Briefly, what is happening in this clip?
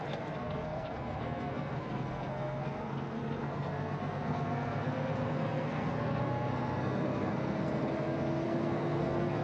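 Heavy tow truck's diesel engine and road noise while driving.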